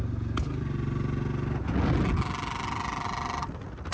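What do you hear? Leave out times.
Royal Enfield Bullet single-cylinder engine running while riding, its pitch stepping up and down with throttle and gear changes.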